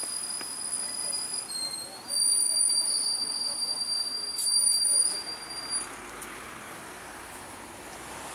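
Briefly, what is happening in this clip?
Street traffic.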